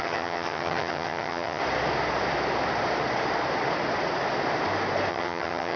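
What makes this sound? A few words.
crowd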